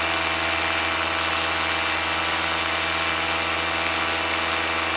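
Paramotor engine running steadily in flight, an even drone that holds the same pitch and level, with a steady rush of air over it.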